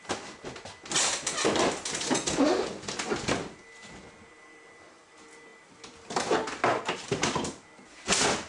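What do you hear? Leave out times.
Wooden kitchen cabinet parts being wrenched, cracked and pulled off the wall by hand during demolition: irregular bursts of knocks, cracks and thuds, with short quieter pauses.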